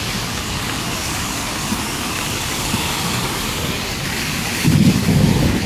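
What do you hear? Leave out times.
Heavy rain pouring onto wet pavement in a thunderstorm.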